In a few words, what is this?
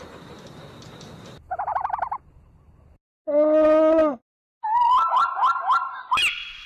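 animal calls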